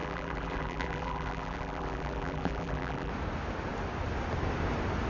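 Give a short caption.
Steady noise of city traffic on rain-wet roads.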